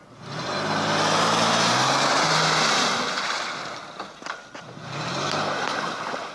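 A first-generation Mercedes-Benz M-Class SUV's engine revving as it tries to drive out of deep mud, with a loud rush of wheels spinning in the mud that peaks about one and a half to two and a half seconds in. A second, shorter rev follows near the end, with a few sharp clicks in between.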